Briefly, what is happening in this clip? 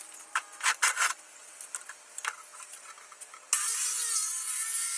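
Handheld circular saw cutting through a thin board sheet.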